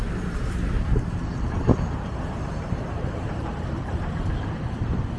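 Road traffic as a steady low rumble, with a single short knock about one and a half seconds in.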